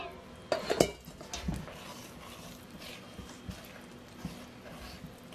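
Wooden spatula stirring batter in a stainless steel mixing bowl, with a few scattered knocks and taps of the spatula and bowls, the loudest about a second in.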